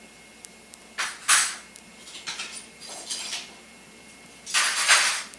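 Dishes and cutlery being handled off-picture: a few short clattering, rustling bursts, the loudest about a second in and again near the end.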